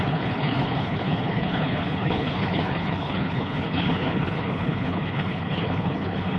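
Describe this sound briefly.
Diesel-electric locomotive's engine running with a steady throb as the locomotive moves slowly away, the sound gradually fading.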